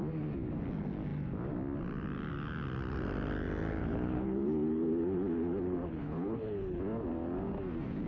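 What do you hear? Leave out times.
Yamaha YZ250F dirt bike's four-stroke single-cylinder engine revving up and falling back over and over as it is ridden around a motocross track, heard close from an onboard camera, with rushing wind noise in places.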